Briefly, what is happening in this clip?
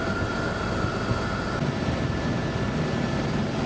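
Tour helicopter in flight, heard from inside the cabin: a steady drone of engine and rotor.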